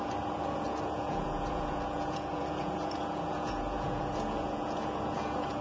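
A steady mechanical hum, with faint light scraping and ticks of a spoon working ground chutney paste out of a plastic mixer jar into a glass bowl.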